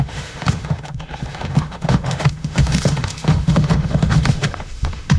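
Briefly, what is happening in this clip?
Cordless drill-driver run in a string of short trigger bursts.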